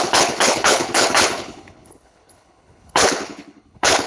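Semi-automatic pistol firing a fast string of about six shots. After a short pause come three more shots, about a second apart.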